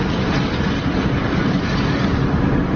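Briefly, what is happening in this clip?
Steady engine and tyre noise heard from inside the cab of a long-distance coach cruising on a highway.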